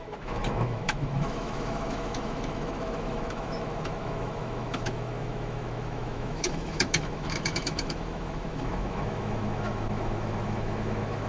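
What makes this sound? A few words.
tractor engine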